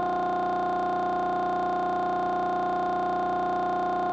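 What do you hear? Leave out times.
A steady drone of several held tones sounding together, unchanging in pitch and loudness.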